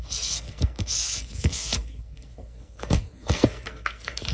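Paper tear strip being ripped off an Apple Watch band's cardboard box, in two stretches of ripping over the first two seconds. Then come a few light knocks and taps as the box is handled.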